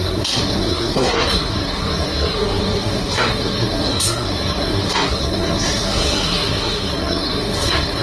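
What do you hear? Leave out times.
An NS SGM Sprinter electric train running, heard from its driver's cab.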